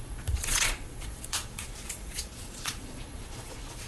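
Long strip of printed paper handled and stretched close to the microphone, giving a few sharp paper crackles: the strongest a little under a second in, others around the middle and near the end.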